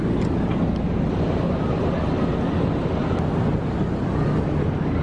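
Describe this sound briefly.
Wind buffeting the camera's microphone on an exposed rooftop.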